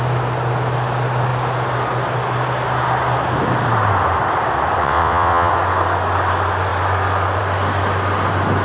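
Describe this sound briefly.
Jet aircraft engines running.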